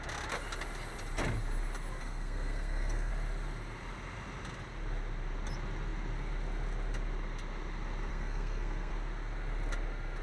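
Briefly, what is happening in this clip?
Grapple truck's diesel engine running, heard from inside the cab.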